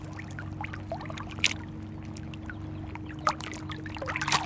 São Miguel-Azores-Portugal, 7 Cidades lake, water movements on stairs
2 November, ~13:00